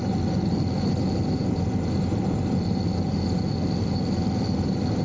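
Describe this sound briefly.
Indian Scout motorcycle's V-twin engine running at a steady cruising speed, a constant drone that holds one pitch throughout.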